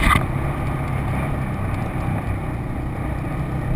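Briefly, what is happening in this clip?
Four-wheeler (ATV) engine running steadily while riding a rough dirt trail.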